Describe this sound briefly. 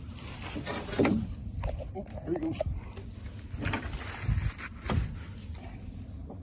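Jugline being hauled in by hand over the side of an aluminum jon boat: soft water sloshing off the line, a steady low rumble, and a few brief knocks and rustles.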